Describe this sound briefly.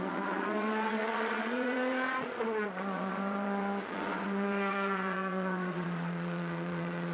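Car engine heard from inside the cabin, accelerating through the gears.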